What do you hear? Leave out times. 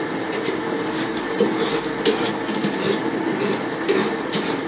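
Hand-held vegetable peeler scraping the skin off a raw potato held on screws in a wooden board, with irregular light scrapes and clicks.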